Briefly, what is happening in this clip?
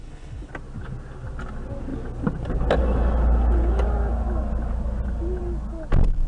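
Sounds from inside a stopped car just after a road collision.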